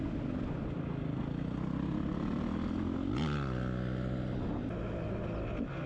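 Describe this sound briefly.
Dirt bike engine running under load, its revs rising and falling again and again as it is ridden along an off-road trail.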